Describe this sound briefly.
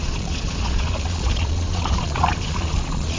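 Garden hose stream splashing into a plastic wading pool of water while a dog bites at the spray and splashes in it, with louder spells of splashing now and then.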